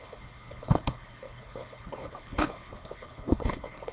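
A handful of sharp computer mouse and keyboard clicks, a pair about a second in and more near the end, over a faint low hum.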